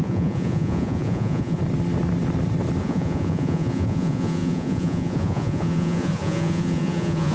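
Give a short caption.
Speedboat engine running at a steady pitch under a loud rush of water and wind.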